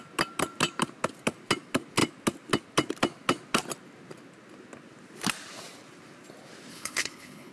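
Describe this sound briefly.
Sharp clicks, knocks and clinks of ice being hacked out of a frozen plastic water bottle with a knife and dropped into a metal mug.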